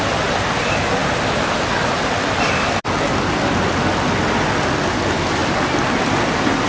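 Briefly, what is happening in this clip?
Steady rushing noise of heavy rain and traffic on a waterlogged city street.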